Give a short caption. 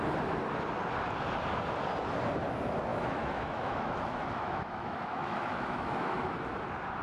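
Steady motorway traffic.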